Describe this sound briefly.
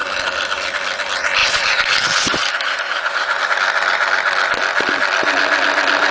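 Lego motor driving a train of plastic Lego gears, running steadily with a fast, even gear chatter.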